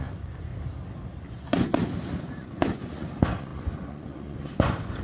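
Aerial firework shells bursting overhead: five sharp booms at uneven intervals, starting about one and a half seconds in.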